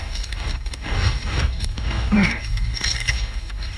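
Old glass soda bottle being worked by a gloved hand in packed dirt and rock, making scattered scrapes and light clinks of glass against stone and grit. A steady low rumble runs underneath.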